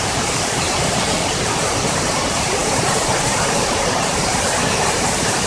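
Waterfall cascading down tiered rock ledges: a steady rush of falling water.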